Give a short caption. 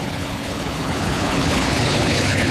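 A vehicle passing on a rain-soaked road, its tyre hiss on the wet surface growing steadily louder as it approaches.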